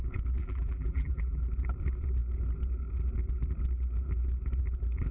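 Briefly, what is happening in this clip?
Mountain bike ridden fast over a bumpy dirt singletrack, heard through a bike-mounted GoPro: a steady heavy rumble of wind and tyres on the ground, with scattered rattles and clicks from the bike over bumps.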